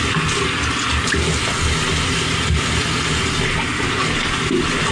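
Bathroom sink tap running steadily, with a few light splashes as the face is rinsed after the first pass of a razor shave.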